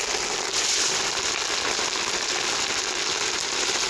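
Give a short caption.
Lamb frying in hot oil in a cast-iron kazan.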